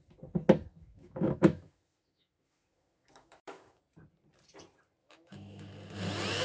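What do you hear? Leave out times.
A couple of sharp knocks of handling.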